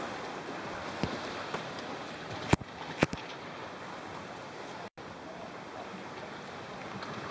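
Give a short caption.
Sea surf washing against the rocky shore below, mixed with wind noise on the microphone, swelling louder several times.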